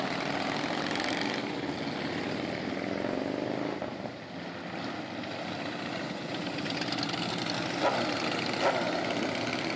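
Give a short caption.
A procession of motorcycles riding past one after another, their engines rising and falling in pitch as each goes by and revs away.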